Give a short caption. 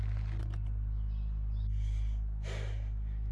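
A man breathing hard.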